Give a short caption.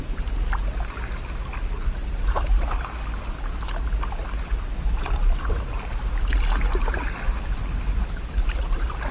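Kayak paddle strokes in calm river water.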